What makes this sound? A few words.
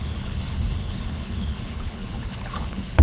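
canoe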